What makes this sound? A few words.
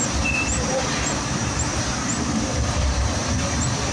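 budgerigar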